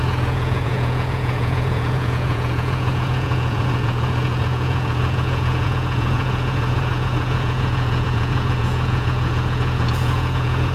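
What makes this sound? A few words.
truck engine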